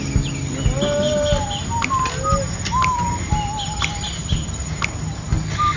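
Farm animals calling: a series of short, scattered calls, some gliding up or down in pitch, over a steady high whine.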